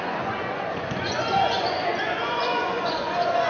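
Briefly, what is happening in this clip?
Basketball game in a gym: voices shouting over the play, with a basketball bouncing on the wooden court.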